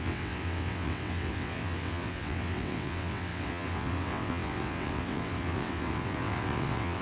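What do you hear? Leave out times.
Heavy rain falling steadily: a dense, even hiss with a low rumble underneath that never lets up.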